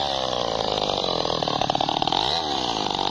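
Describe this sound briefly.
Two-stroke chainsaw with a long bar cutting into the base of a large tree trunk at full throttle.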